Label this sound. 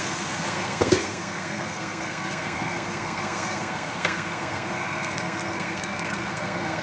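cooking pot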